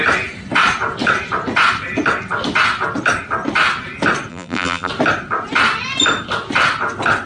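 Small dogs barking over and over in a face-off, about two sharp barks a second.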